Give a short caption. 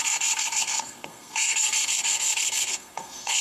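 A valve being hand-lapped into its seat in a Suzuki G16A 16-valve cylinder head.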